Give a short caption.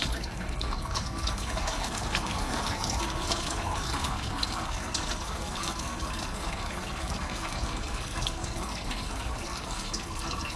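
Used engine oil draining from a 2008 Honda Civic 1.8's sump into a drain pan.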